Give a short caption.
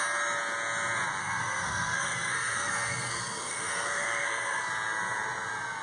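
Shed Pal cordless handheld pet-hair vacuum running as it is drawn through a cat's fur: a steady motor whine whose pitch dips and recovers several times under load.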